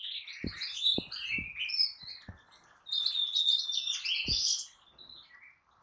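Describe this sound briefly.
European goldfinches singing: a continuous, fast tumble of twittering, chirps and short trills.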